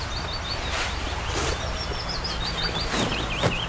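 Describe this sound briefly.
Willow warbler singing its short phrase that slides down the scale, repeated several times. Over it come a few light knocks and rustles from footsteps and gear being set down on the forest floor.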